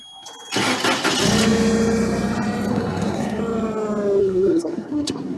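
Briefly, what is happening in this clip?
Toyota 7FGCU18 propane forklift's four-cylinder engine being started: a few clicks and a steady high-pitched tone.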